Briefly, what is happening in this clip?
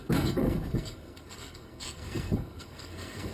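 A large deck hatch panel on a boat being lifted and stood on end.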